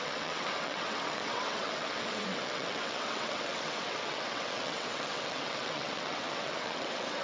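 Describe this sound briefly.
Steady rush of heavy surf breaking on the beach.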